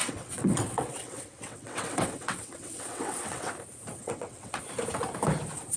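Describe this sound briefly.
Small plastic building-brick parts being handled.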